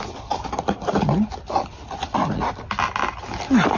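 Fingers handling a small cardboard blind box: light taps, scrapes and rustles of thin card, with sharper taps near the end.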